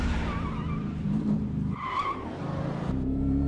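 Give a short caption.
Film-soundtrack car chase: a car engine revving hard, its note dropping and climbing again in steps.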